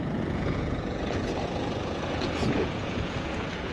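Royal Mail Peugeot Expert van driving in close by, its engine running steadily.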